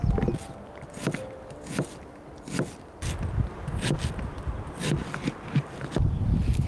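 A kitchen knife slicing a peeled onion on a plastic cutting board: six sharp taps of the blade hitting the board, roughly one a second.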